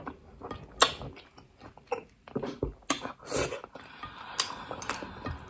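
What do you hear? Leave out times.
A person chewing a mouthful of fufu and stew with the mouth closed: faint, irregular wet smacks and clicks.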